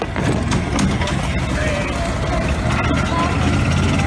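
Phone microphone being handled, with a few sharp knocks at the start, then faint chatter of people around it over a low steady rumble.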